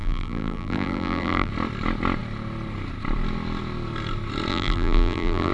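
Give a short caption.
Dirt bike engine revving hard and easing off again and again, its pitch rising and falling as the rider accelerates and shifts over the rutted motocross track. Heard from a helmet-mounted camera, with wind rumbling on the microphone.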